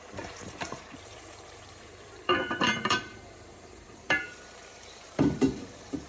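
Pot lids and cookware knocking and clinking together on the stovetop: several sharp metallic knocks, some of them ringing briefly.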